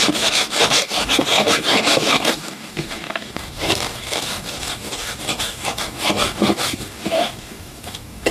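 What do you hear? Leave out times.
Walnuts being ground by hand in an unglazed clay bowl: a dry, gritty rubbing and scraping of nut against clay in quick strokes. It comes in several bouts separated by short pauses.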